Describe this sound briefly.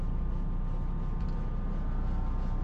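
Fishing boat's engine running steadily.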